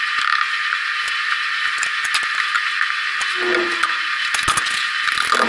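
Metal reinforcing bars clicking and rattling lightly as they are laid into a mould of wet concrete, with a few short creaks, over a steady hiss.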